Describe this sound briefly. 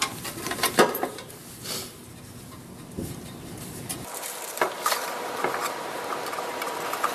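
Sheet-metal instrument case and small wiring parts being handled: scattered clicks, taps and knocks.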